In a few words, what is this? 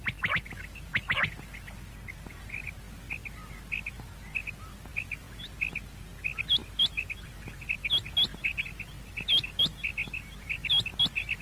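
game bird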